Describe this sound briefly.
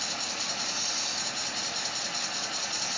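Wood lathe running while a diamond-point tool cuts fine grooves into the face of a spinning hard maple blank: a steady high hiss of the cut over the machine's running noise, swelling a few times as each line is cut.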